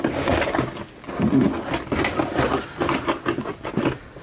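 Hands working at a cardboard kit box to get it open, a craft knife at its edge: scattered light scratches, taps and rustles of cardboard.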